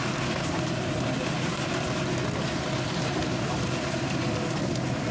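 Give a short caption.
Wet spinach leaves sizzling in a hot frying pan as they are stirred and tossed with a wooden spatula, with light scraping and a steady low hum underneath.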